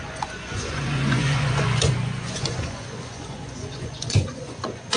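Metal ladle stirring thick pork-rib curry in an aluminium pot: wet squelching of the sauce with a few knocks of the ladle against the pot, the sharpest near the end.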